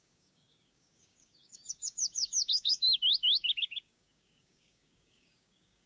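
A bird singing: a fast run of about fifteen short downward-slurred whistles lasting about two seconds, the notes dropping lower in pitch toward the end. Faint scattered chirps come before and after.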